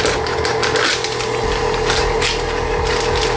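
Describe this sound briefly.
Crinkling and rustling of an instant pudding mix packet being torn open and shaken out over a bowl of milk, in irregular crackles. Under it runs the steady hum of a stand mixer on its lowest speed.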